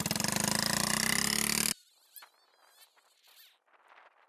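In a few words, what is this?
motorcycle engine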